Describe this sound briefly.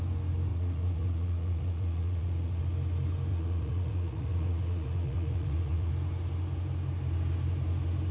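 1955 Chevrolet 210's engine idling with a steady low rumble that holds even throughout.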